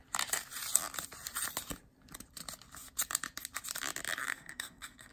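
Foil wrapper of a Pokémon trading card booster pack being crinkled and torn open by hand: a run of irregular crackles and rustles.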